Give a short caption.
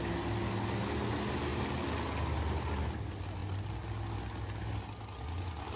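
A monster truck engine running hard and revving, its pitch rising and falling repeatedly.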